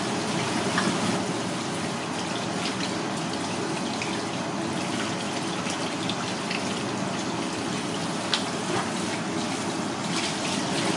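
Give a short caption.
Water running steadily from a kitchen sink's spray-head faucet, spattering over hands rinsed under it, with a few small knocks and splashes.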